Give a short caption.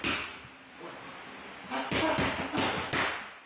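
Boxing gloves striking focus mitts in quick combinations: sharp slapping smacks in clusters of several punches.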